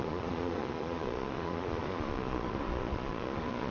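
Steady, loud rumbling noise with a faint held tone running through it.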